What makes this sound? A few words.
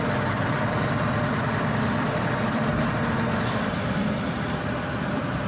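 truck engine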